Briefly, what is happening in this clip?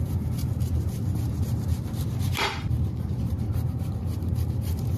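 Kitchen knife slicing a raw onion into rings on a granite countertop: scattered crisp cutting clicks.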